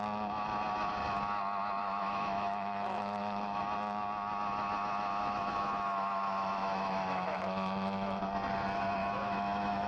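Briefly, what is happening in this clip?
Motorized bicycle's 80cc two-stroke engine running steadily at cruising speed, a steady engine note whose pitch wavers only slightly.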